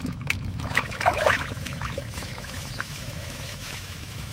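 Hands groping for fish in shallow muddy water: faint sloshing and small splashes, busiest about a second in.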